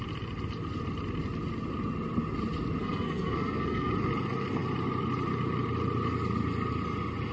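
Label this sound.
ambient noise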